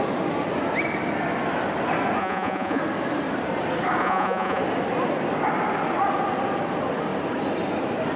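A dog giving a few short, high yips and whines over the steady chatter of a crowd in a large echoing hall.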